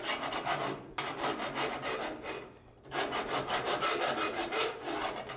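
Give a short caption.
Hand file rasping back and forth in a hole drilled through a steel chassis tube, opening it out for clearance.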